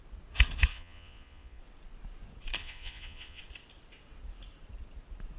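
Airsoft rifle firing: a quick group of sharp clacks about half a second in, then a longer run of rapid clacks about two and a half seconds in that thins out into scattered clicks.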